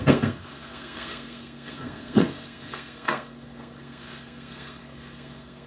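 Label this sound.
tableware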